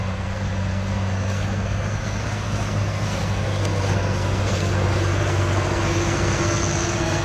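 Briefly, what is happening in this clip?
Tractor towing a grain cart across the field.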